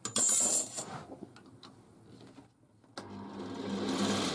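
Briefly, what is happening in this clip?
Wood lathe running with a thin parting tool cutting into a spinning oak blank to part off a 10 mm slice: a steady motor hum under the varying scrape of the cut.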